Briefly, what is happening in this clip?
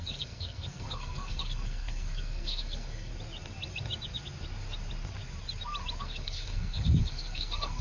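Baby chicks peeping: many rapid, short, high-pitched chirps, over a low steady rumble.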